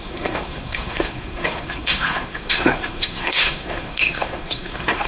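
Chewing crunchy pieces of raw green mango, with irregular crisp crunches that come a few times a second and grow louder in the second half.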